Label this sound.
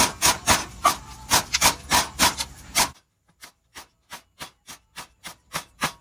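knocking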